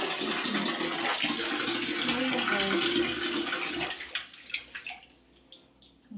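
Water running in a thin stream from a shower hose into a plastic basin already full of water, splashing on the surface; it dies away about four seconds in, leaving a few small splashes and drips.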